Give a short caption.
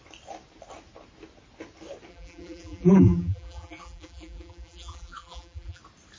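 Close-up chewing and biting of breaded fish and chips, with soft crunches and small wet mouth clicks throughout.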